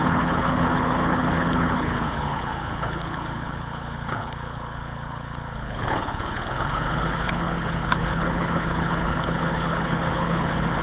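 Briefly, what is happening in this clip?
Mini tractor engine running steadily under load, driving a homemade rotary snowblower that is throwing snow, and growing fainter as it moves away.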